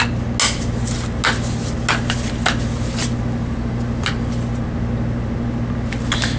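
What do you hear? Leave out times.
Handling of a trading card and its clear plastic holder: a few short, sharp plastic clicks and taps.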